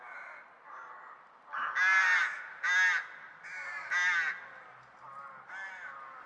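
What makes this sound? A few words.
crow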